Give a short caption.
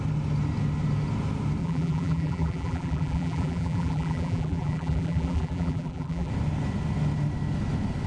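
New Holland CX8070 combine harvester running steadily while cutting winter barley: a constant deep engine drone from the working machine.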